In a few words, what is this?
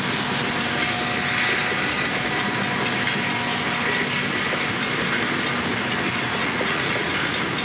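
freight train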